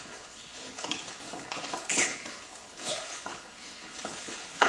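Scattered light rustles and clicks, with a sharp knock near the end.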